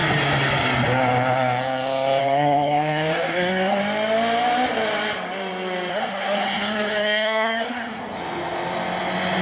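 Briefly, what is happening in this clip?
Small rally cars, among them a Peugeot 106, driven hard past one after another, their engines revving up and dropping back over and over through gear changes and braking.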